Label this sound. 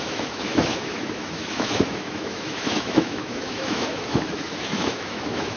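water splashing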